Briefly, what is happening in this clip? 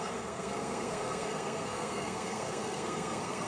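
Steady, loud rushing noise of hot air being driven into a large tissue-paper festival balloon during inflation.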